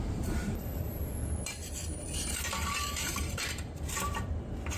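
Metal objects clinking and knocking together several times, starting about one and a half seconds in, some clinks ringing briefly.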